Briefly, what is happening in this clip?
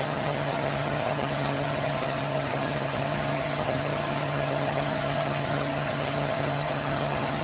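Steady hum and hiss of a running machine, holding a few constant tones.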